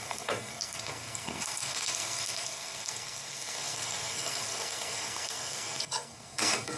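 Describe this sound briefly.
Oil sizzling steadily as flat cakes shallow-fry in a pan, with repeated sharp clicks and scrapes of a metal spatula against the pan as they are turned.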